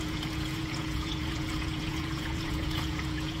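Koi pond water trickling and running steadily, with a constant low hum underneath.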